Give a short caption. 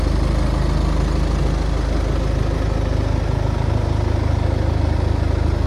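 BMW 420d's four-cylinder diesel idling steadily through an M Performance-style exhaust.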